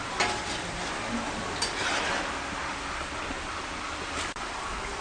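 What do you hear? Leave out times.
Potato fries sizzling in hot frying oil in a pan, with a metal slotted spatula scraping and clinking several times as batches of fries are lifted out.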